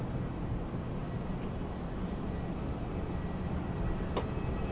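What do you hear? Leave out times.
Airliner cabin noise: a loud, steady rushing sound with a few faint clicks.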